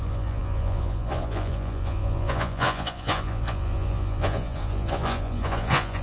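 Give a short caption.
JCB 3DX backhoe loader's diesel engine running steadily under load while the backhoe digs, with scattered knocks and clatter as the bucket and arm work the soil and roots.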